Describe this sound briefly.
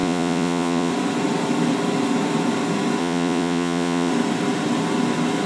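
Laser cutter running while it engraves: a steady machine hum with several steady tones over an even hiss.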